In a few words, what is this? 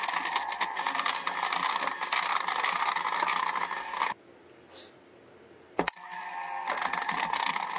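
hand mixer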